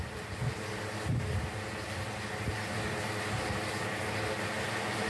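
Several electric fans running together, a pedestal fan and two small LED-bladed desk fans, giving a steady motor hum and whir of spinning blades. A few soft low bumps come through, the clearest about a second in.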